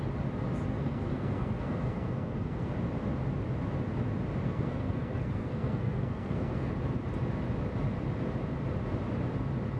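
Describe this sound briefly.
Steady low rumble inside the cabin of the Shanghai Maglev train running at around 400 km/h and still gaining speed toward its top speed of about 430 km/h, with a faint steady whine above it.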